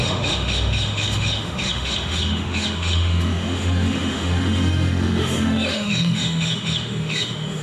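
A bird calling in quick runs of short, sharp high chirps, about four or five a second, in two bursts: one at the start lasting about three seconds and another near the end. Underneath is a low rumble that swells to its loudest in the middle.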